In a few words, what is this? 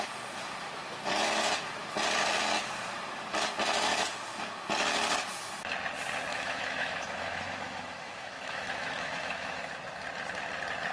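truck engine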